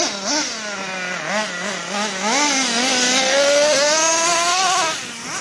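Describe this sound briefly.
Kyosho radio-controlled monster truck's small nitro engine running at a steady speed.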